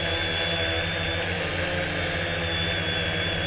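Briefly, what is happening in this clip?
Electric motor and propeller of a Quanum Venture RC plane, heard from a camera on board.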